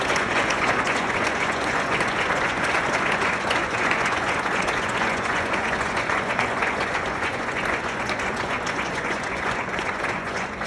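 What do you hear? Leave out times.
Audience applauding.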